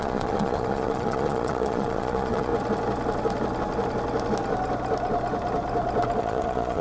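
Bernina 780 sewing machine running steadily with a walking foot, sewing a wide serpentine stitch through a quilt: a steady motor whine with the rapid, even rhythm of the needle.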